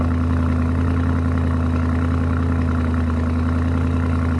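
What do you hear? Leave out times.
A vehicle engine running steadily at an even speed.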